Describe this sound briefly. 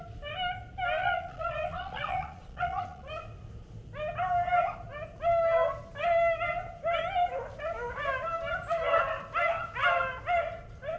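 A pack of beagles baying as they run a rabbit, the hounds in full cry on its scent.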